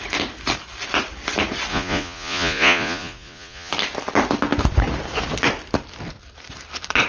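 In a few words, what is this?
bubble wrap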